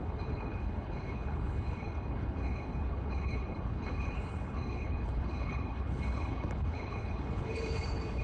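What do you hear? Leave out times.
Amtrak Capitol Corridor passenger train arriving, led by California Car cab car 8305: a steady low rumble of the approaching train.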